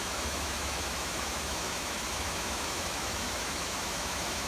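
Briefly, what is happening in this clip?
A small garden waterfall and falling rain, making a steady, even rush of water.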